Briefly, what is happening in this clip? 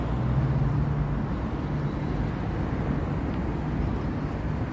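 Street traffic: car engines running and passing on a city street as a steady rumble.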